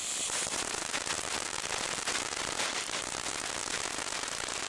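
Weco Gunpowder Barrel firework fountain burning: its steady hiss turns about half a second in to loud, dense crackling. The crackling stops abruptly at the end as the fountain burns out.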